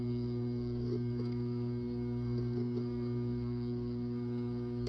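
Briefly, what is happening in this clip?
Hard disk drive with a physically damaged disk assembly, running with a steady low buzzing hum and an occasional sharp click.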